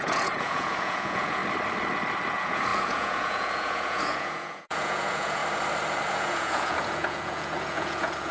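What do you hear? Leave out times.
Diesel engine of a heavy earthmoving machine working gravel, running loudly and steadily, with its pitch shifting as the load changes.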